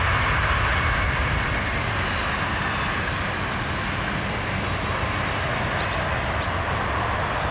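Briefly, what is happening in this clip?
Boeing 727 freighter's three Pratt & Whitney JT8D turbofans at approach power as the jet flies low past on landing approach. A high whine over a roar falls steadily in pitch as it goes by, leaving a deeper rumble as it descends toward the runway.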